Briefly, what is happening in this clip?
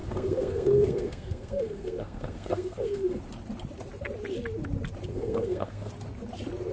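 A flock of feral rock pigeons cooing, many low wavering calls overlapping.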